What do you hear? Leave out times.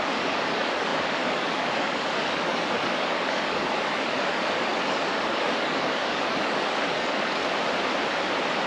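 Steady rush of flowing river water over rocks, one even sound throughout.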